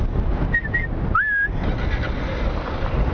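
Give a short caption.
Strong wind buffeting the microphone of a motorcycle riding on a gravel road, over the motorcycle's engine and the tyres on loose gravel.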